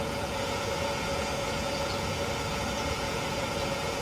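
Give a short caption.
Rothenberger gas blowtorch burning steadily, a constant rushing flame with a steady tone in it, as it heats a rusted subframe bolt to free its seized captive nut.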